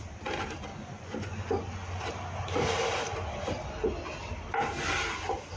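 Hands smoothing and tucking a cotton cloth over a wooden pat: faint rubbing and rustling of fabric on wood, with a few light taps, the sharpest a little before four and a half seconds in.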